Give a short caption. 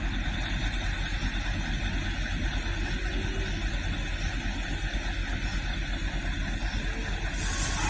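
3100 class diesel railcar idling while standing, a steady low engine rumble.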